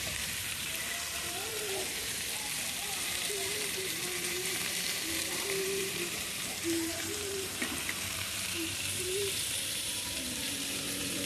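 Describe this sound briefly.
Burger patties, chopped onions and potato wedges sizzling on a Blackstone flat-top griddle: a steady frying hiss.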